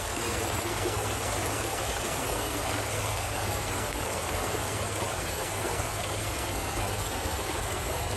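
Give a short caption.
Shallow creek rushing and rippling over gravel and pebbles, a steady, unbroken flow.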